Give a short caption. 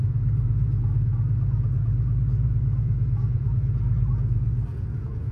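Cummins ISX diesel engine of an International Prostar truck running steadily with a deep drone.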